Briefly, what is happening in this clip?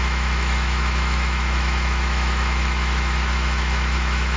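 Portable generator engine running steadily at a constant speed, with a strong low hum.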